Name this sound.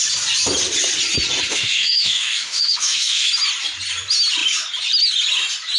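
budgie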